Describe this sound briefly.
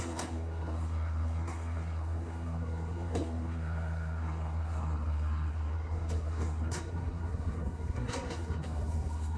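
Tracked hydraulic excavator's diesel engine running under load while digging, a steady low drone.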